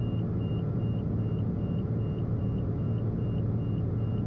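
Autopilot warning tone beeping over and over, about two and a half short high beeps a second, sounding after the autopilot dropped out with a trim annunciation. Under it runs the steady cabin drone of the Piper Malibu's turbocharged six-cylinder piston engine in flight.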